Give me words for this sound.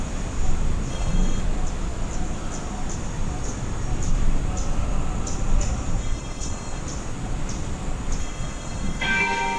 Soundscapes > Other
250811 115819 PH San Agustin bell ringing at 12 noon
San Agustin bell ringing at 12 noon. I recorded this file during an unusually calm midday, from the terrace of a house located at Santa Monica Heights, which is a costal residential area near Calapan city (oriental Mindoro, Philippines). One can hear the bell of the nearby seminary ringing, with a bit of wind (unfortunately). Recorded in August 2025 with a Zoom H6essential (built-in XY microphones). Fade in/out applied in Audacity.
ambience, atmosphere, bell, birds, breeze, Calapan-city, calm, church, church-bell, field-recording, Philippines, ring, ringing, San-agustin, seminary, soundscape, wind